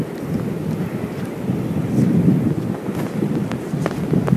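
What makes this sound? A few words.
wind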